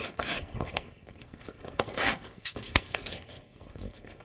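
A stiff zipper being worked along a cargo bag, with crinkling and rustling of the bag's fabric and irregular clicks and scrapes as it is tugged along. It is not the greatest zipper, and it goes slowly.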